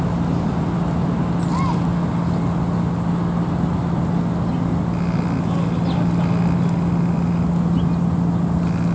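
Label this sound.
background noise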